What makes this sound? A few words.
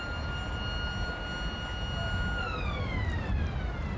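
whine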